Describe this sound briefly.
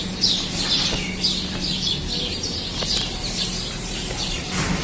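Many small birds chirping and twittering at once, a dense, unbroken chorus of short high chirps.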